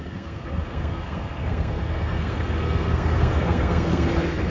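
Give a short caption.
Big farm tractors driving past close by, their diesel engines rumbling, and horns sounded several times.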